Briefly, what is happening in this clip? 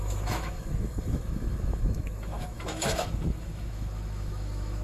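JCB backhoe loader digging and loading soil: its diesel engine and hydraulics drone steadily, with several sharp metallic clanks from the bucket and boom.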